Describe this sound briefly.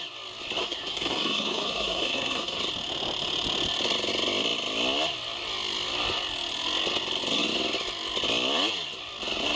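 Suzuki RM250 two-stroke dirt bike engine revving up and falling back again and again while riding a trail.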